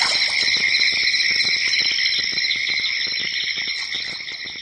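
A steady, high-pitched insect chorus, like crickets chirring, slowly fading away.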